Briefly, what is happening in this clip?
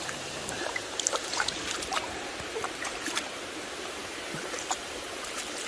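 Steady rush of creek water, with many small close clicks and splashes scattered through it.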